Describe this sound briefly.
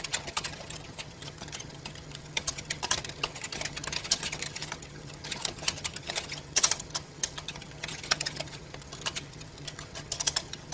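Typing on a computer keyboard: a steady run of irregular key clicks.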